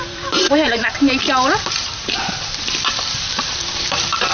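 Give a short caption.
Minced garlic sizzling in hot oil in a large metal wok while a metal spatula scrapes and knocks against the pan, which rings under the strikes.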